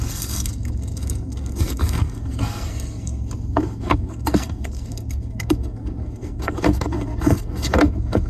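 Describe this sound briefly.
Irregular plastic clicks, taps and short scrapes with some rustling, from a cabin air filter and its cover being handled and refitted behind a car's glovebox, over a steady low hum.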